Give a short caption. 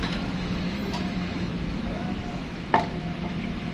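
Steel combination wrenches clinking against each other and against the bolts and cast metal housing of a flow meter as its cover bolts are worked: sharp, irregular metallic clinks, several of them, over a steady low hum.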